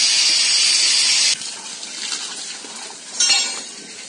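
Water jetting from a hose into wet sand: a loud, steady hiss that cuts off suddenly about one and a half seconds in, leaving a much quieter stretch with one brief sound near the end.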